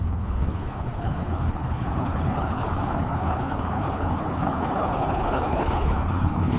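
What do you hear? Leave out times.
Road traffic passing.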